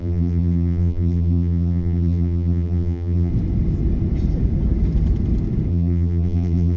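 Steady low rumble heard inside the cabin of a Boeing 737-900ER taxiing after landing: its CFM56-7B turbofans run at taxi power while the airframe rolls over the taxiway joints. A few faint clicks and rattles sound now and then over it.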